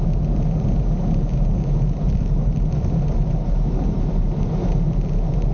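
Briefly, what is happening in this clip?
Steady low rush of wind buffeting the microphone and tyres rolling on tarmac as a road bicycle descends at around 35 mph.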